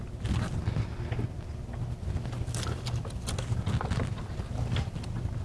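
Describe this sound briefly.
Scattered light clicks and knocks of hands seating a fuel rail and fuel injectors on a GM LT1 V8.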